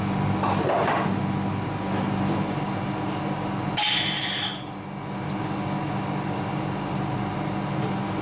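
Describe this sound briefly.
A few knocks and clinks of kitchen containers and cookware.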